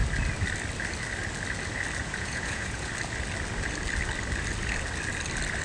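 Live Target Mullet rattle lure rattling steadily as it is retrieved across the water surface, over a low rumble.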